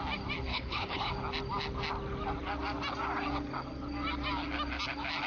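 A flock of greylag geese calling, with many short honks overlapping throughout. The calls cut off just before the end.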